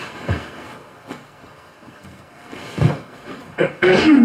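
Cloth shopping bag rustling and soft knocks as it is pushed down into a plastic storage tote, with a sharper knock about three seconds in. Near the end, a short throat-clearing sound from the man, falling in pitch, which is the loudest sound.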